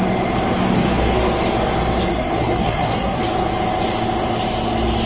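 Steady machine hum with a low rumble and several held tones, with a few faint clicks.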